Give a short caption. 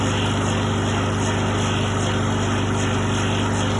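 Single-cylinder water-cooled Kubota diesel engine running steadily, driving a Defiance automatic copying lathe by flat belts while the lathe turns a white ash axe-handle blank; a steady, even hum with no change.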